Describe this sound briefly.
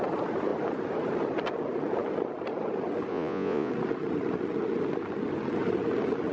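Steady rush of tyre and wind noise from a car driving through a road tunnel, heard from inside the car.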